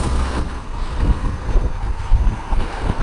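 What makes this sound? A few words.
wind noise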